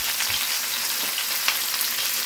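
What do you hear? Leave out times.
Sliced zucchini, yellow squash, onions and green peppers sizzling steadily in hot olive oil in a skillet, with a few light crackles.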